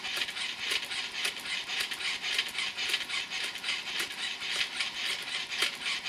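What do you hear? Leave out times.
Baxter robot arm's joint motors whirring with a steady hiss as the arm swings back and forth, with repeated clicks and light slaps as a person's palm meets the robot's hand.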